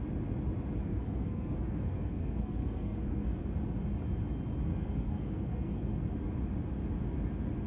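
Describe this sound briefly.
Airbus A321 airliner in flight on its way in to land: a steady, loud rumble of engines and rushing air, with a faint constant hum through it.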